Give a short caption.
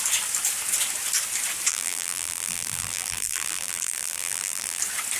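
Heavy rain mixed with hail.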